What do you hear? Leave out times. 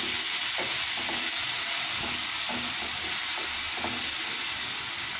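Onion and spice masala sizzling in a frying pan with a splash of water, stirred with a wooden spatula that scrapes and clicks against the pan. This is the masala being cooked down, and the sizzle slowly grows quieter.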